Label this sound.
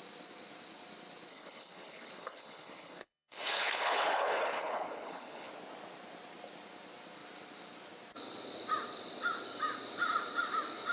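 rifle shot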